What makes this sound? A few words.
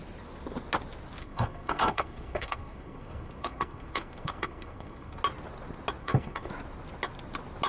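ladle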